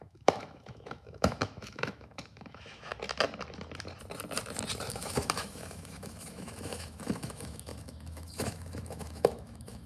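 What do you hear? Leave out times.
Fingers picking at and tearing open a cardboard collectible-figure box.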